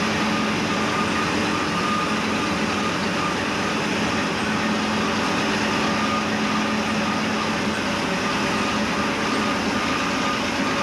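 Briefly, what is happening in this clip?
Tractor-powered cotton ginning machine running steadily: the tractor engine drives the gin through its PTO shaft. A constant loud mechanical drone with a steady high tone through it.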